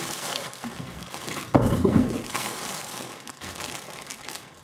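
Clear plastic packaging bag crinkling and rustling as it is pulled out of a cardboard shipping box and handled, with a louder crackle a little under two seconds in.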